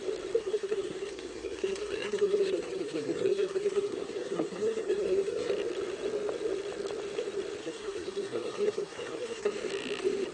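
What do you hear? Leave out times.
Underwater ambience picked up by a camera filming beneath the surface of a lake: a steady muffled hum with fine crackling and a few light clicks and knocks.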